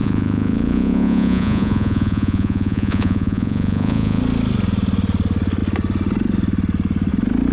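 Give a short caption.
Quad bike (ATV) engine running under way.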